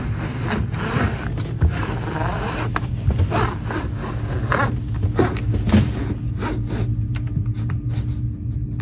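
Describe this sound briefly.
Wolff Lino Cut 2 hand cutter being pushed along a vinyl (LVT) plank, its blade scraping and rubbing through the plank in uneven strokes.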